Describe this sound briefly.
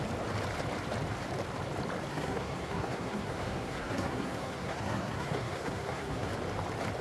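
Stream water pouring over a low rock ledge and splashing into white water below: a steady rushing and babbling.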